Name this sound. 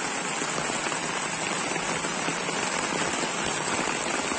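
rain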